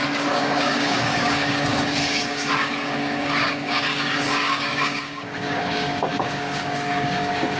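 High-pressure washer running, its water jet hissing hard against the plastic inner basket of a top-loading washing machine to blast dirt out of the crevices. About five and a half seconds in, the hiss thins out and a few sharp clicks come through.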